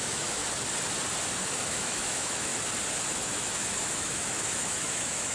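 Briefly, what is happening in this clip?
Lady Evelyn Falls, a broad curtain waterfall on the Kakisa River, giving a steady, loud rush of falling and churning water.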